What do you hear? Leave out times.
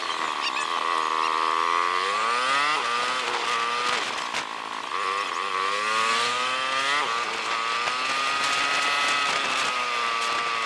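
Knobby mountain-bike tyres humming on pavement while riding in a pack: a steady hum that rises and falls in pitch as the speed changes, with rushing road and wind noise.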